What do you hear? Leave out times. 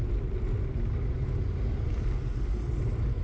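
Steady wind rumble buffeting the microphone of a camera mounted on a moving bike, with tyre noise from the concrete road underneath.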